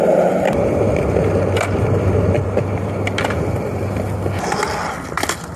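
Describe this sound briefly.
Skateboard wheels rolling over concrete with a steady rumble.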